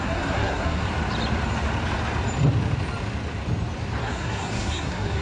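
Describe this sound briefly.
Engine of a container cargo truck running as it drives slowly past at close range.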